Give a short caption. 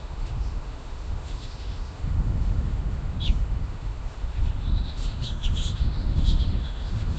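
Small songbirds chirping.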